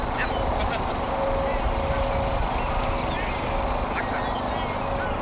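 Outdoor ambience: a low, uneven rumble of wind on the microphone, with birds chirping and calling throughout.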